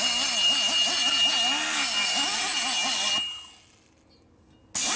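Die grinder with a cutter working metal in the port of an aluminium motorcycle cylinder head, its pitch wavering up and down as the cutter bites. It runs for about three and a half seconds, stops, and starts again near the end.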